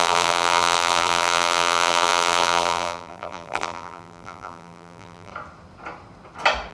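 Cordless drill running steadily for about three seconds, spinning a spark plug out of a mower engine through a long socket extension, then stopping. A few light clicks follow.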